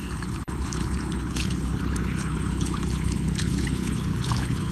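A hand digging and probing in wet mangrove mud, with small scattered squelches and clicks over a steady low rumble.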